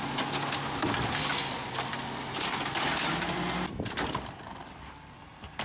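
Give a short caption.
Natural-gas automated garbage trucks running while their hydraulic arms lift and tip carts.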